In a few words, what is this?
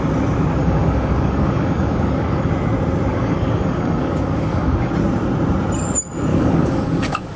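spatula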